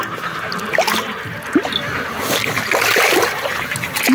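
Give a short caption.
A hooked carp thrashing at the water's surface by the bank.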